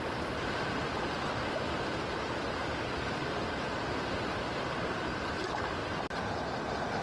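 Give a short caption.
Shallow river water running over rocks and small rapids: a steady rushing.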